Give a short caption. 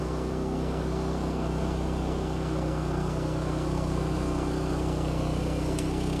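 Champion 3400-watt dual fuel inverter generator running steadily on propane with economy mode off, under about 1.6 kW of load from charging a battery power station.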